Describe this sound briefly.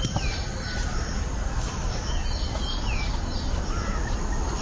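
Wild birds chirping repeatedly in the trees.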